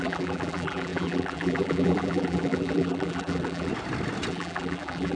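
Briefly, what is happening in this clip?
Kubota RT120 single-cylinder diesel engine of a two-wheel walking tractor running steadily under load as it drives its cage wheels through flooded paddy mud.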